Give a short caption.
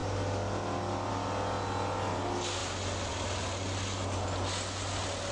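Plasser 09-3X track tamping machine at work: its engine and machinery run steadily with a deep hum.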